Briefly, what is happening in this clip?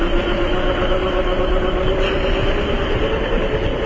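Traxxas TRX-4 1/10-scale RC crawler's electric motor and drivetrain gears whining as it crawls.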